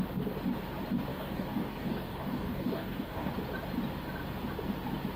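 A quiet pause: a faint steady low hum with small, soft, irregular sounds on top.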